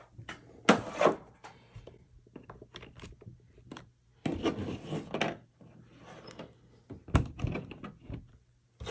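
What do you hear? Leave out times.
Handling noise from a plastic laptop being moved about on a tabletop: irregular knocks, thunks and short scraping rubs as it is turned, the power cord plugged in and the lid opened, with a faint steady low hum underneath.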